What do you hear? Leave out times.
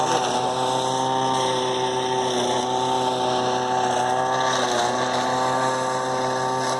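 Tractor engine driving a forage harvester (silage chopper) at working speed, chopping corn and blowing it out of the spout: a loud, steady machine noise with a steady hum.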